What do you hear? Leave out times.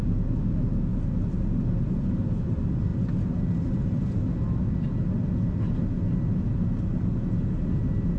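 Airbus A380 cabin noise: a steady low rumble heard from inside the passenger cabin.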